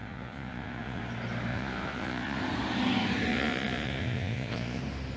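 A vehicle passing by. Its noise swells to a peak about halfway and fades again, with a faint falling whine as it goes past.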